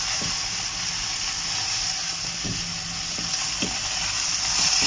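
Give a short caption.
Chopped onion, tomato and green chillies sizzling in oil in a nonstick frying pan, stirred with a spatula that scrapes and taps against the pan in short irregular clicks.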